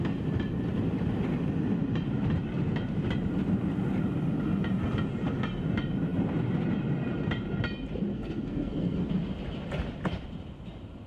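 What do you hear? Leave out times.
Southern Railway Q class 0-6-0 steam locomotive 30541 working hard as it passes, with a rapid, even exhaust beat.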